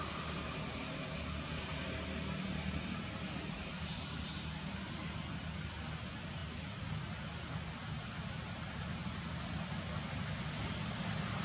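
Steady outdoor ambience: a continuous high-pitched insect drone over a low steady rumble, with a few faint clicks near the end.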